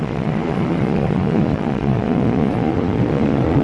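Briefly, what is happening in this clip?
MTR Tsuen Wan Line M-Train electric multiple unit pulling out of the platform.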